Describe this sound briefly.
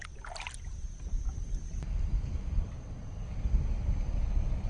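Wind rumbling on an action-camera microphone over water noise around a kayak.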